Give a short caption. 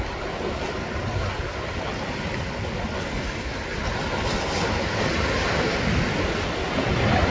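Sea waves surging in and washing against shoreline rocks.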